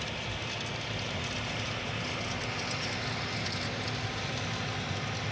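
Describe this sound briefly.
New Holland T7 tractor's diesel engine running steadily under load as it pulls a Schuitemaker Rapide self-loading forage wagon picking up cut grass. The wagon's pick-up and loading rotor add a dense mechanical noise, and the sound grows a little louder as the rig passes close.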